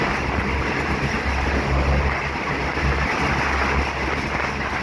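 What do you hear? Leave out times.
Steady rush of wind and rumble of wheels on the rails, heard from the open door of a passenger coach of an express train running at speed.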